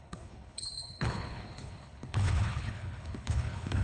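Basketball bouncing on a hardwood gym floor, several echoing bounces with the loudest about two seconds in, after a short high sneaker squeak near the start.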